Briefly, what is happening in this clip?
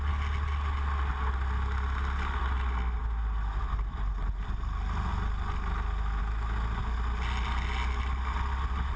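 Racing kart engine running at speed around a circuit.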